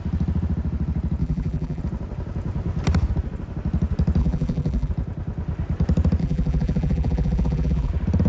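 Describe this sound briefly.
Royal Enfield Classic 500's single-cylinder engine and exhaust heard from the rider's seat while under way.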